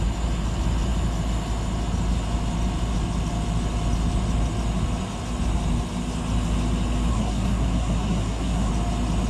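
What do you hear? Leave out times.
2018 John Deere 410L backhoe loader's four-cylinder diesel engine running steadily while the backhoe boom and bucket are worked through their range on the hydraulics.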